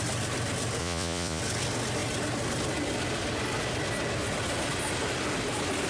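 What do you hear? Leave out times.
Freight train passing close by, led by BNSF GE ES44C4 diesel locomotives.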